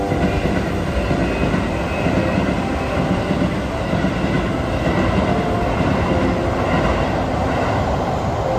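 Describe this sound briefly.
Keisei Line electric train passing over a level crossing, its wheels clattering over the rails in a quick, uneven rhythm.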